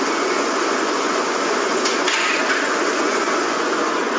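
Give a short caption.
Air-blown lottery ball machines running: a steady rush of blower air with many plastic balls rattling and clattering inside the clear acrylic mixing chambers.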